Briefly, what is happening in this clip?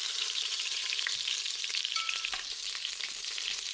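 Chicken thighs sizzling steadily in hot oil in an Instant Pot's stainless steel inner pot on high sauté, with light clicks from chopsticks against the pot as the browned pieces are lifted out.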